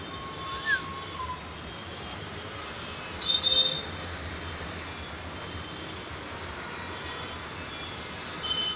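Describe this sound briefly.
Steady outdoor street traffic noise.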